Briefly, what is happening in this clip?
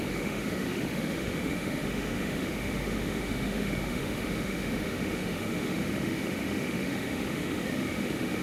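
Steady background hum and hiss heard from inside a car with its engine running.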